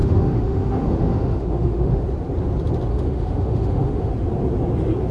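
Subway train running, a steady low rumble heard from inside the carriage.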